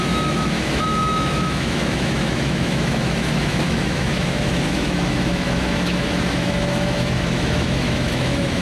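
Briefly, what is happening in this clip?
Skid-steer loader's engine running steadily and loudly.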